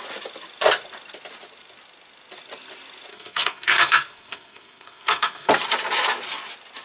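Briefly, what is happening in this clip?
Handling noises on a desk: clicks, knocks and rattles as things are moved about and a flat-screen monitor on its stand is set in place.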